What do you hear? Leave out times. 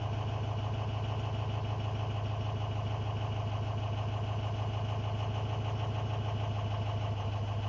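A 2006 Ford F-250's 6.0 Power Stroke V8 turbodiesel cold-starting, heard at the exhaust tip through a Magnaflow muffler.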